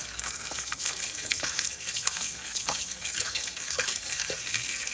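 Kitchen tap running in a steady stream into a stainless-steel bowl of meat in the sink, the water splashing as the bowl fills.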